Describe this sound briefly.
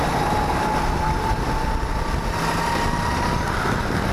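Birel N35 kart engine running hard from on board.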